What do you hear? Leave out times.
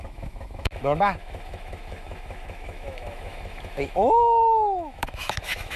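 Fishing boat's engine idling with a steady low chugging pulse.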